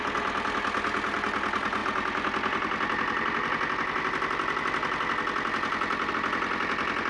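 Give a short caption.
A Pasquali 996 tractor's Lombardini LDA 672 air-cooled two-cylinder diesel running steadily, with a rapid, even knocking beat.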